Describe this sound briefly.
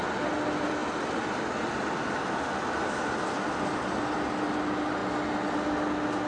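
Large industrial lathe's electric drive motor and gearbox running: a steady mechanical drone with a held hum, amid workshop noise.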